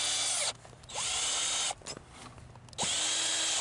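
Cordless drill driving screws through a soft top's fastening strip into the plastic header channel. Three runs of about a second each, the motor spinning up and winding down each time, then several quick trigger taps near the end to snug the screw.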